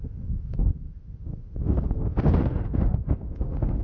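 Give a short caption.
Wind buffeting the microphone in irregular, loud gusts.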